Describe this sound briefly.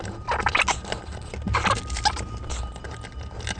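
Scattered clicks, taps and light scrapes of a circuit board and its potentiometers being worked by hand into a small metal effects-pedal enclosure, the board knocking against the box as it is fitted.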